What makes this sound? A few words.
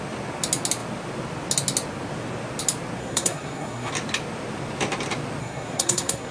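computer keyboard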